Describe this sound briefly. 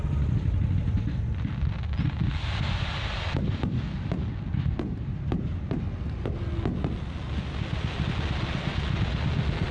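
Aerial fireworks shells bursting in irregular quick succession, sharp bangs one after another.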